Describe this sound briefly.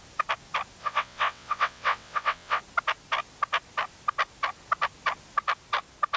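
Caged red-legged partridge decoy male calling.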